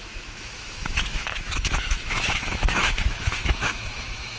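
A quick, irregular run of hollow knocks and thumps on the wooden deck of a water slide tower, starting about a second in and lasting about three seconds, with one heavier thump near the middle.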